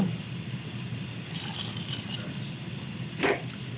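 Steady low background rumble, with one short sharp sound about three and a half seconds in.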